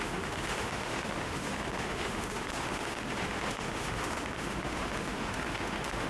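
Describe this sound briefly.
Steady rain falling on wet pavement and stone steps, a dense patter of small drop ticks.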